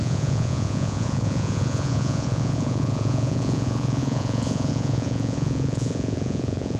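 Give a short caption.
Steady low hum of an engine running, unchanging throughout.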